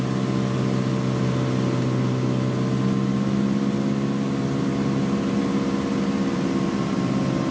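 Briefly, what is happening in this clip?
Cabin sound of a Lake amphibious aircraft's single pusher piston engine running steadily on landing approach, easing slightly lower in pitch.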